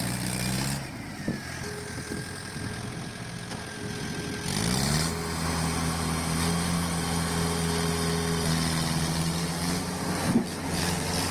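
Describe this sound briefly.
Mahindra 555 DI tractor's diesel engine running hard while hauling a loaded trolley of mud.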